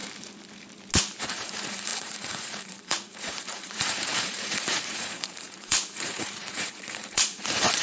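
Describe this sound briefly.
Plastic bubble wrap being popped between the fingers.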